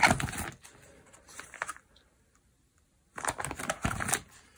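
Plastic eight-pocket card-binder page being turned, crinkling and rustling in bursts: one at the start, a smaller one about one and a half seconds in, and another about three and a half seconds in.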